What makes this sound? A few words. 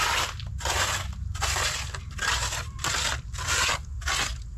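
scraping tool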